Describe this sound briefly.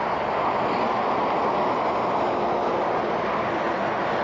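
Jet engines of a Boeing 737-800 airliner, CFM56 turbofans, during landing and rollout: a steady rushing noise that holds at one level.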